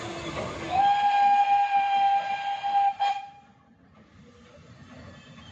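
Locomotive horn sounding one steady high note for about three seconds, starting about half a second in, with a sharp click near its end. Station background noise runs under it.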